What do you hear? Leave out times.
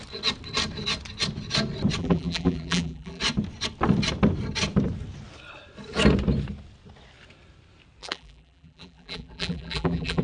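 Straight drawknife stripping bark from a small log fence post: quick, repeated scraping strokes of the blade through bark and wood.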